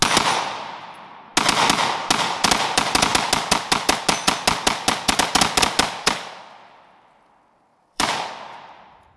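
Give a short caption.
AR-15 rifle fired through a Franklin Armory BFSIII binary trigger set to binary, which fires one shot on the pull and one on the release.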